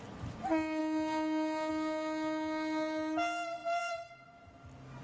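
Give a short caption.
Renfe class 269 electric locomotive sounding its horn as it pulls out of the station.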